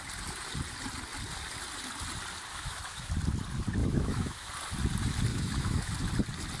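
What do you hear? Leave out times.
Dolphin robotic pool cleaner working at the waterline, its pump outflow churning the pool surface into a steady rush and splash of water.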